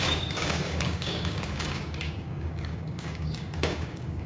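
Hands handling and opening a small package: light taps and rustling of packaging, over a steady low hum.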